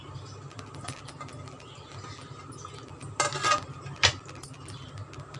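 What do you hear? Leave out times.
Spatula clinking and scraping against the pan while paneer cubes are stirred into thick spinach gravy.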